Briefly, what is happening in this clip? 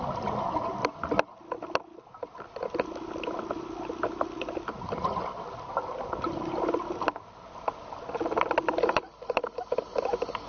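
Underwater sound of a scuba diver breathing through a regulator: irregular bubbling and gurgling of exhaled bubbles, with short hissing inhalations at intervals.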